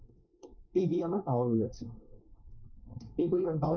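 A person lecturing in Bengali, speaking in two short phrases, with a few sharp clicks in the pauses between them.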